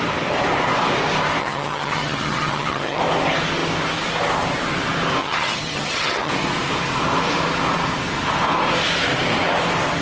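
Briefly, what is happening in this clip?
Vacuum cleaner running steadily, its floor nozzle being drawn over a dog's coat.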